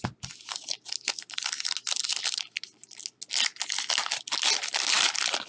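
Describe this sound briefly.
Trading-card pack wrappers being torn open and crinkled, in two long spells of rustling and tearing. Light clicks and ticks of cards being handled fall between the spells.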